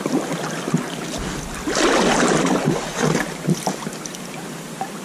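Paddle strokes splashing in the water, with a few sharp knocks, as an inflatable PVC kayak is worked through fallen trees on a shallow river. The splashing is loudest for about a second and a half, starting about two seconds in.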